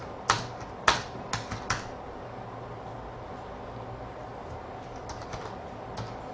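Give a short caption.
Computer keyboard typing: scattered light key taps.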